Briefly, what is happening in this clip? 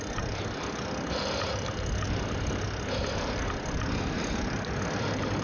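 Bicycle being ridden along a paved street: a low, steady rumble of tyres on concrete and the bike's running noise.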